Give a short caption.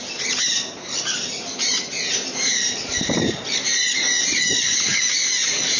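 A flock of sun conures squawking continuously, many shrill calls overlapping, with a few dull knocks.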